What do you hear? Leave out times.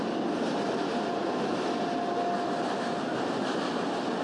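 Freight train running through a station: a steady rumble of wheels on rail.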